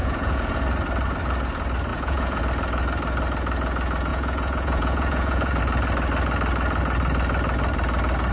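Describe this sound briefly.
Engine idling steadily, a loud, continuous low running sound.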